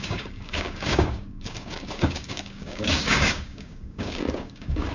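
Wrapping paper rustling and crinkling in several short bursts, the loudest a little past halfway, as presents are unwrapped.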